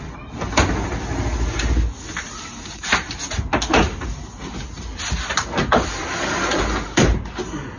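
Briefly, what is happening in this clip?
Irregular knocks, clicks and scraping of plastic shed parts being handled and fitted together.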